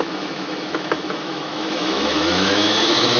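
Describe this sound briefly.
Rotary tool with a flexible-shaft drive spinning up and running steadily, its handpiece resting on a plastic tool case and buzzing with the drive's vibration. A few handling clicks come first.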